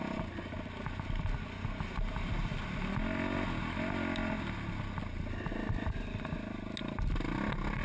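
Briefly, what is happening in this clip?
Dirt bike engine revving up and down over and over as the bike is ridden hard along a rough trail, heard up close from a helmet-mounted camera.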